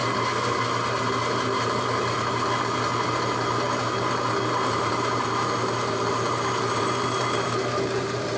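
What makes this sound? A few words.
bandsaw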